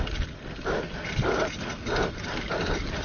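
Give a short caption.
Bicycle freewheel hub ticking as the bike rolls over rough ground.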